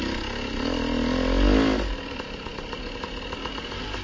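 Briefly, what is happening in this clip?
Dirt bike engine being ridden along a rough forest trail, its revs rising and falling constantly with the throttle.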